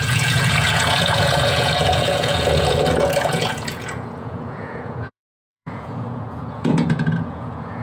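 Tap water running into an aluminium pot in a steel sink, filling it, for about four seconds before it stops. A brief knock comes near the end.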